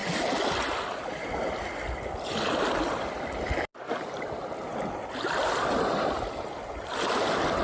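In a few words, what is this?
sea waves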